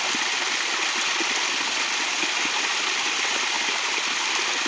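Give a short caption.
Small stream cascading over rocks into a shallow pool, a steady, even rush of running water.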